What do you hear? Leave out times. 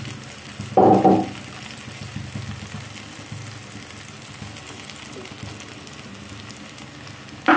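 Onion-tomato masala sizzling in a steel pan, stirred with a metal spoon, with a few sharp spoon knocks against the pan.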